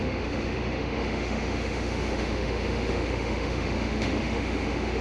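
Tow truck's engine running steadily while its rig holds the suspended dyno, giving an even hum with no revving.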